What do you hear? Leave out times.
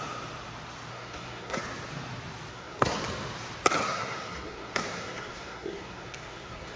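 Pickleball rally: paddles striking a plastic pickleball back and forth.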